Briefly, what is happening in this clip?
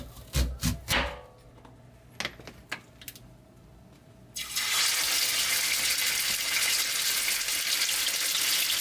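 A few knife strokes on a wooden cutting board.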